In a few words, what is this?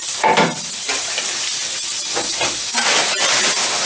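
frying pan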